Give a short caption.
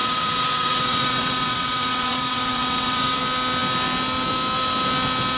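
An EPP foam FPV plane's electric motor and propeller in flight, heard from the onboard camera.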